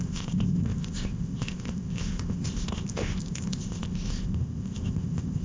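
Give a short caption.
Newborn French bulldog puppies suckling at their mother's teats: a stream of small wet sucking and smacking clicks.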